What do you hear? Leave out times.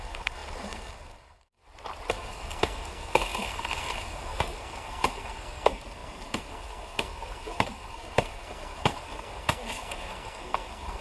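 Running river water.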